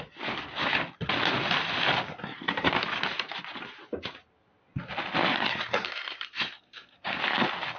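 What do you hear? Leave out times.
Cardboard box flaps being opened and handled, with plastic packing air pillows and a plastic sleeve rustling and crinkling in irregular bursts.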